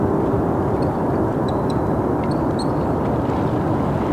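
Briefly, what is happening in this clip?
Steady rumble of rush-hour traffic on a nearby freeway.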